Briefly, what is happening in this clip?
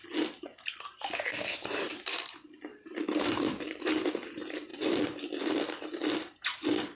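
Biting and chewing of clear, dome-shaped candies with a red filling: a dense, irregular run of crisp crunches and clicks, close to the microphone.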